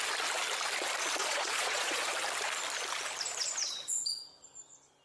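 A crackling hiss fading out steadily, with a few short high falling chirps near the end before it stops about four seconds in.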